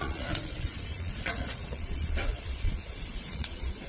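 Sliced onions and peppers sizzling on a hot flat-top griddle, stirred with a metal spatula that clicks and scrapes against the steel plate a few times.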